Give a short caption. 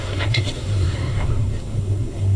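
Adjustable wrench clinking and clicking against the terminal nuts and studs of a 12 V battery disconnect switch as the cable nuts are tightened, in irregular metallic ticks over a steady low hum.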